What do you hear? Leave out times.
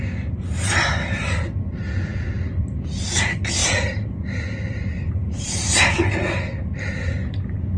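A man breathing hard through a set of push-ups.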